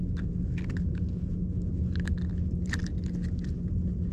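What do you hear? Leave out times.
Scattered small clicks and crackles of a caught snook being handled and unhooked by hand, over a faint steady low hum.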